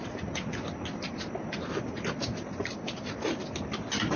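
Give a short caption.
Two people eating puri and curry by hand.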